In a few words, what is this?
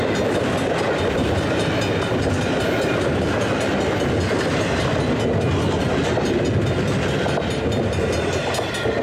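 freight train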